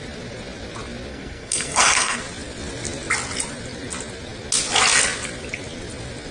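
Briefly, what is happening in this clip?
Small water-filled latex balloons popped one after another with a pin.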